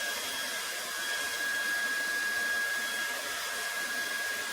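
A 2200-watt hair dryer blowing hot air steadily: an even rush of air with a thin, steady high whine from the motor.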